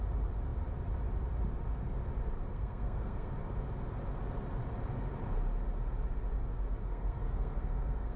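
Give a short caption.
A car driving through city streets: a steady low rumble of engine and road noise.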